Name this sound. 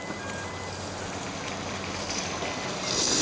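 snowboard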